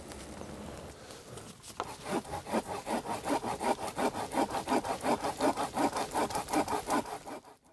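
Fast, even rasping strokes, about four or five a second, like a hand saw working through wood, stopping abruptly about seven and a half seconds in. A short sweep falling in pitch follows.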